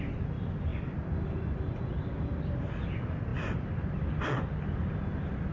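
FX Crown Continuum PCP air rifle firing a single shot a little past the middle: one short, sharp report over a steady low background rumble.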